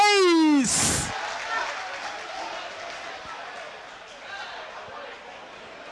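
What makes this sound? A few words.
commentator voice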